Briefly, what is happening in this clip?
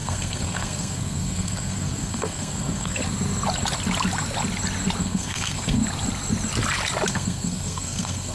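Shallow muddy water sloshing and splashing as people wade and grope through it by hand, with irregular sharp splashes throughout.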